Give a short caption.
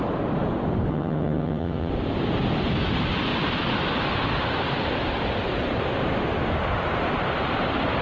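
Heavy ocean surf breaking and washing up a pebble beach, a continuous rush that swells and eases as each wave comes in. Wind buffets the microphone.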